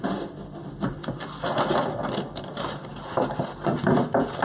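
Thick painted paper pages being handled: light rustles and taps at first, then a quicker run of sharp paper rustles and knocks toward the end as the pages are picked up.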